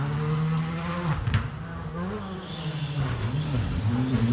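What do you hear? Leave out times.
Rally car engine revving hard on a gravel special stage, its pitch rising and dropping over and over as it accelerates and lifts. A few sharp cracks cut through.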